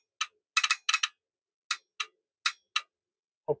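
Open-frame relays in a homebuilt T/R switch clicking on and off repeatedly as their control wire is grounded, about a dozen sharp clicks at uneven intervals, some in quick pairs. The clicks show that the relays are pulling in and the 12-volt supply feeding them works.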